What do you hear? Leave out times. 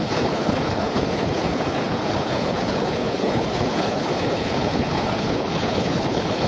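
Steady rush of wind over a microphone held out of an open carriage window, over the running noise of a diesel-hauled train at speed.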